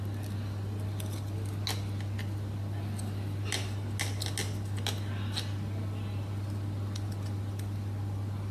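Loose steel ball bearings being picked out of a Shimano hub's bearing cup with a screwdriver tip and landing in a hand: a handful of light metallic clicks, most of them bunched in the middle, over a steady low hum. The hub's grease has dried out.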